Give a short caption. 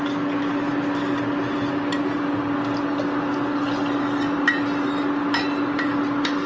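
Steel ladle clinking and scraping against the pressure cooker as thick coconut milk is stirred into a vegetable stew.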